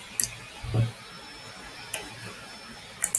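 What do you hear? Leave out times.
Computer mouse clicking several times in a quiet room, some clicks in quick pairs.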